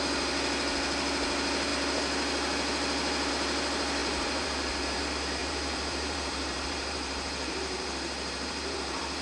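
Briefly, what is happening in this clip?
EF65 electric locomotive standing still, its auxiliary machinery giving a steady hum with a few constant whining tones.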